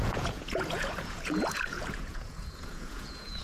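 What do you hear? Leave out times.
Hooked brown trout splashing at the water's surface as it is played on a fly rod.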